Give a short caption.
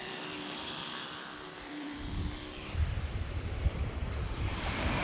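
Ocean surf washing onto a beach in repeated swells, with strong wind buffeting the microphone.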